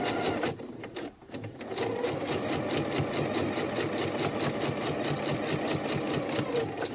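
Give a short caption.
Pfaff Quilt Ambition 2.0 sewing machine stitching a short seam in three runs: two brief runs.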